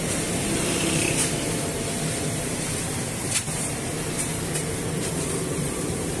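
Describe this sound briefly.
Semi-automatic flatbread production line running steadily: the dough sheeter's rollers and conveyor belts give a constant mechanical hum, with scattered sharp clicks and knocks from the machinery.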